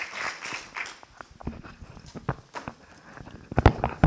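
Audience applause dying away, followed by a series of irregular knocks and low thumps, the loudest just before the end.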